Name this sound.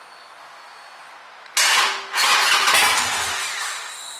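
motorcycle engine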